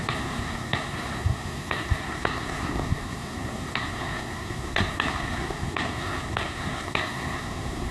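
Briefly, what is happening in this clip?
Fireworks going off.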